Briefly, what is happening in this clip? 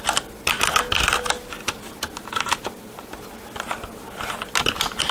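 Computer keyboard being typed on in quick runs of keystrokes, broken by short pauses.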